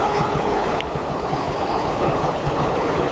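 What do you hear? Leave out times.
Express train hauled by WDM-3A diesel locomotives passing at speed.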